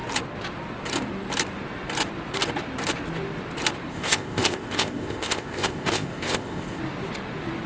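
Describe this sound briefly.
Cylinder-arm industrial sewing machine stitching leather slowly.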